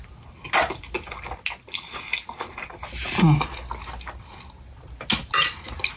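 A person chewing a soft, wet mouthful of green beans and mashed potatoes in gravy close to the microphone. There is a sharp mouth smack about half a second in, a short falling hummed "mmm" about halfway through, and two more smacks near the end.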